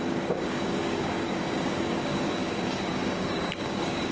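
Steady mechanical drone of cooling equipment, a constant low hum with a thin high whine, with a couple of faint clicks.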